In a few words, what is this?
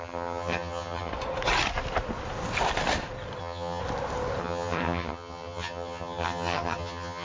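shovel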